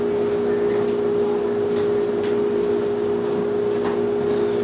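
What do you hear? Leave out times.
Steady two-tone hum in a quiet room, with a few faint clicks.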